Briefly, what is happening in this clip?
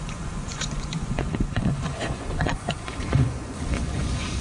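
A hooked bream splashing and thrashing at the water's surface as it is drawn in on the line.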